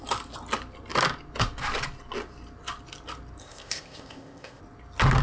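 Close-miked chewing of a crunchy tortilla chip: a run of crisp crunches over the first few seconds, then quieter chewing. A single dull thump about five seconds in is the loudest sound.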